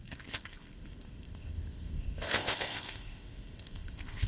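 A hooked speckled trout thrashing at the surface beside a kayak, giving a few short splashes, the loudest about two and a half seconds in, over a low rumble of wind on the microphone.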